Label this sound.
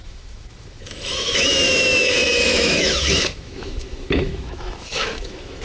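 cordless drill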